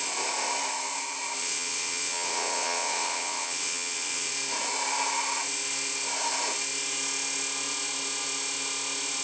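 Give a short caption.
Belt grinder running with a steel axe head pressed against the abrasive belt, grinding the head down to its marked profile.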